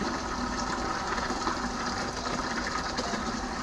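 Water pouring steadily from a hose into a plastic bucket as it fills.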